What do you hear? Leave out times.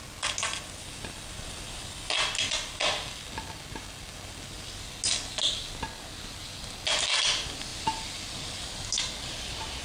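Raw sausages set one at a time into a dry, preheated stainless steel pot, each landing with a short, sharp tap on the metal.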